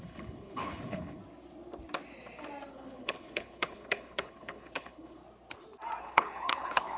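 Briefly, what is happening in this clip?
Small plastic Littlest Pet Shop figurines tapped and set down on a wooden surface by hand: a scattered run of light clicks and knocks.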